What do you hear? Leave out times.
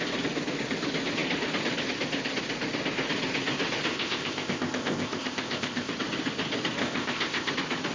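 Steam traction engines working, their exhaust beating in a fast, even rhythm with a steady hiss of steam.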